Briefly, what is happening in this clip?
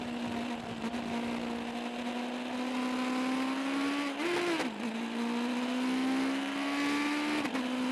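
Legends race car's Yamaha four-cylinder motorcycle engine at high revs, heard from inside the cockpit under race load. The pitch holds steady, with brief dips at gear changes and lifts.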